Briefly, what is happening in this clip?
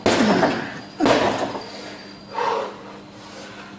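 Heavy punching bag being hit with boxing gloves.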